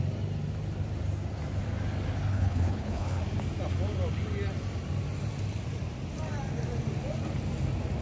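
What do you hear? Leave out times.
Street traffic.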